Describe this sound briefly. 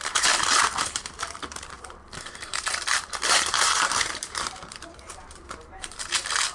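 Foil wrappers of Topps Chrome baseball card packs being torn open and crinkled by hand, one pack after another.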